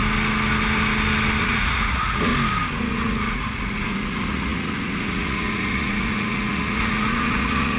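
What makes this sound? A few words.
motorcycle engine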